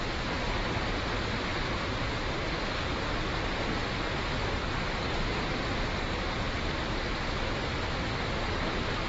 桃米紙教堂, 埔里鎮, Taiwan - Rainy Day
Rainy Day, The river
Puli Township, 桃米巷54號, 25 March